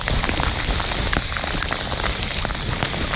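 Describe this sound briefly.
Steady rain falling on the river's surface, a dense patter of drops with many sharp single ticks from drops landing close by.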